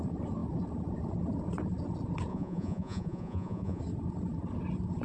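Thick macrame cord being pulled and knotted by hand: soft rubbing and rustling of the cord, with a few faint clicks, over a steady low hum.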